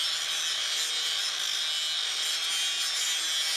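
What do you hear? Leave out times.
Grinder grinding steel.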